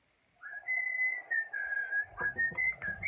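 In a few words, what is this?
whistling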